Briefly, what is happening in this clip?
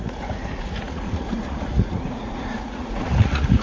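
Mountain bike riding over a dirt trail: wind buffeting the microphone, with low rumble from the tyres and frequent sharp clicks and rattles from the bike over bumps.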